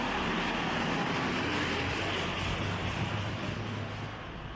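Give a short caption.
A motor vehicle passing close by in a narrow street.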